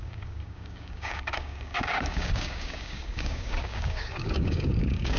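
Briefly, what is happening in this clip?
Mountain bike ridden over a rough dirt and rock trail: tyres on dirt and the bike rattling.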